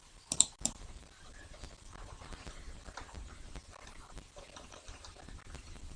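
Two sharp computer-mouse clicks a little under half a second in. After them comes a low, steady rumble with faint scattered soft taps as the mouse is worked.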